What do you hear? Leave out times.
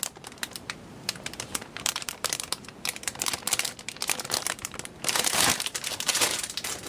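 Clear plastic bags holding model-kit parts runners crinkling as they are handled and turned over, in irregular bursts with a few brief quieter pauses.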